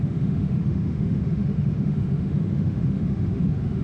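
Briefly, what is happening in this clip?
Steady low rumble of a Boeing 787-8 airliner cabin.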